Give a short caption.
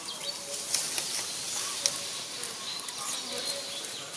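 Forest ambience: dry leaf litter crackling and rustling under the moving macaques.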